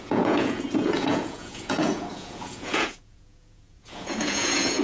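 Crockery and glassware being set down on a wooden dining table: a run of sharp knocks and clinks, a short break about three seconds in, then a steadier hiss with a faint high ringing.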